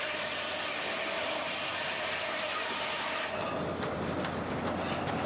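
Antique sawmill sawing through a log on its carriage: a loud, steady, hissing cut that ends about three seconds in. After that the mill's engine and carriage keep running, with a few sharp clanks.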